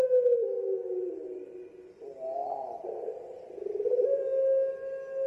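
Puter pelung (Barbary dove) cooing in long, drawn-out calls: a held note that slides down in pitch, a shorter wavering call a little after two seconds in, then another long held note from just past four seconds.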